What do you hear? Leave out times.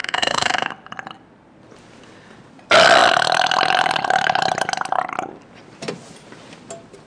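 A woman burping.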